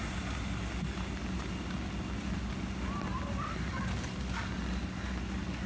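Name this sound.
pelican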